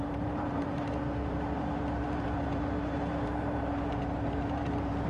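Steady road noise heard inside a moving car: tyre and engine noise with a constant low hum.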